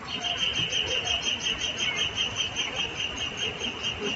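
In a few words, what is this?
insect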